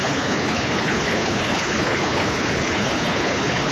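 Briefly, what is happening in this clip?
Water spilling over a low concrete canal weir and churning in the channel below: a steady rushing noise.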